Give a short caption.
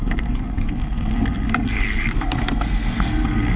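Wind buffeting the microphone of a camera on a moving bicycle, with the bicycle's rolling noise, a loud steady rumble.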